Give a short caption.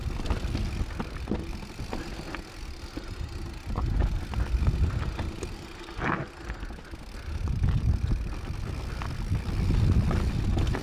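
Rocky Mountain 790 MSL mountain bike riding down a rocky, loose trail: tyres crunching over stones and gravel, with frequent short knocks and rattles from the bike over a steady low rumble.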